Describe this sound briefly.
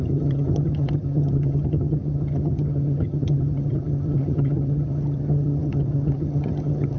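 Steady low rumble of water and hull noise on a kayak.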